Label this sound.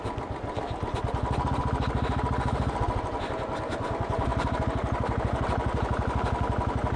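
motorcycle engine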